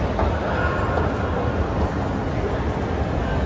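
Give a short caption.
Escalator running: a steady low rumble with a light rattle, heard in the echoing hall of a large shopping mall.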